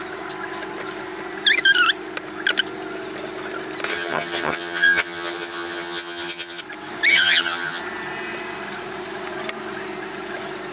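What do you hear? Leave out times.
Metal spoon and fork scraping and tapping on a plate as oily seasoning and sauces are mixed. Short high squeaks come in a few brief bursts, with small clicks between them.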